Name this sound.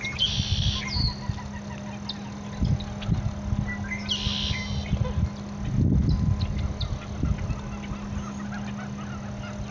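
birds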